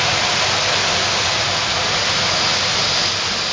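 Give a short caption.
John Deere combine harvester and tractor working side by side in a corn field, heard from outside as a steady, even roar with no distinct knocks or changes.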